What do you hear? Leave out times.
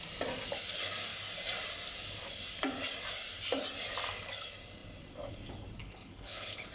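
Water poured into hot, ghee-browned wheat flour in a steel pot, sizzling with a steady hiss, while a steel ladle stirs and scrapes against the pot with frequent clinks. This is the water going into the roasted flour for aate ka sheera.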